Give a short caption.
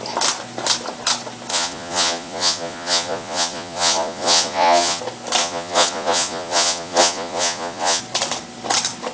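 Hand screwdriver driving screws into the plastic frame of a baby rocker.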